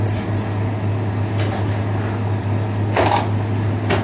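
Steady low electrical hum, with two short sharp knocks about three and four seconds in, the first the louder.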